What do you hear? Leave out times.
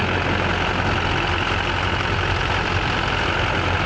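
LB7 Duramax 6.6 L V8 turbo-diesel idling steadily on newly replaced fuel injectors. It runs evenly and sounds normal, with nothing funny in it.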